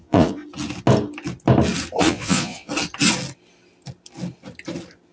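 A knife cutting raw pork ribs apart between the bones on a wooden cutting board: sharp knocks of the blade striking the board, about three of them less than a second apart, then a run of softer thuds and handling of the wet meat.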